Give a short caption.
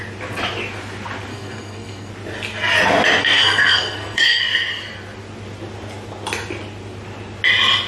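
Eating at a table: a spoon clicking and scraping against a plate and bowl, with mouth sounds of chewing in between, over a steady low hum.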